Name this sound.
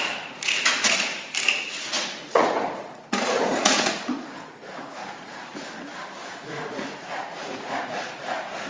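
pipe tools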